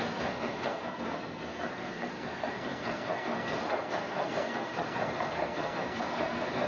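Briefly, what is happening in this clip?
Spirit Fitness treadmill running, a steady high whine from its motor over the rumble of the moving belt.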